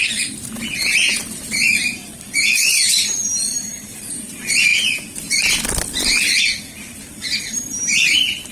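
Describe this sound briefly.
Caged finches, Gouldian finches among them, chirping: many short, repeated calls.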